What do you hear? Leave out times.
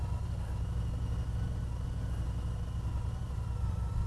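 Honda CTX1300 motorcycle's V4 engine running at low road speed, a steady low rumble mixed with wind buffeting on the microphone.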